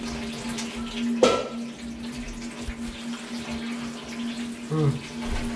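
Kitchen tap running into a steel sink as things are washed under it, with a steady low hum underneath. A sharp clank about one and a half seconds in.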